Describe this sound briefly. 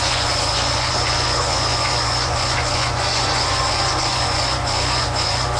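Electric hair clippers running with a steady high buzz as they taper the hair up the back of the neck.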